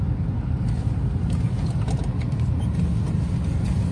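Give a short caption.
Car cabin noise while driving slowly: a steady low engine and tyre rumble.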